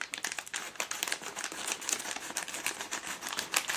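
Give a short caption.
A shiny metallized plastic bag crinkling and crackling as it is handled and cut open with scissors, a dense run of small crackles.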